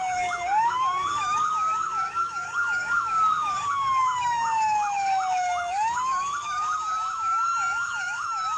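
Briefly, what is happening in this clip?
Two emergency-vehicle sirens sounding together.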